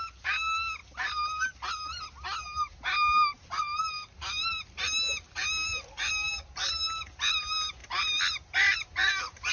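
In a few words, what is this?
puppy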